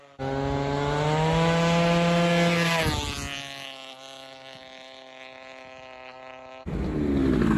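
Honda Aero scooter's loud single-cylinder 125cc stroker engine revving hard through its aftermarket exhaust in several passes: about half a second in it comes in loud with the pitch climbing under acceleration, drops back and carries on quieter and steady as the scooter rides away, then comes up loud again near the end as it passes close.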